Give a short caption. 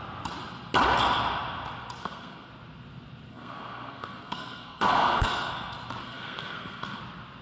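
Racquetball forehand drives.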